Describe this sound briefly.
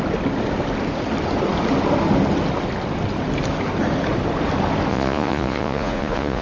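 Sea water washing and splashing against the rocks below: a steady rush of surf.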